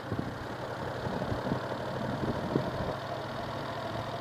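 Motorcycle engine running steadily at low revs as the bike rolls slowly in traffic, a low hum with a few soft knocks.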